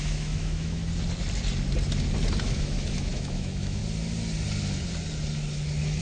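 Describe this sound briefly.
Car engine running at low speed with tyre noise on a wet road, heard from inside the cabin of a Nissan.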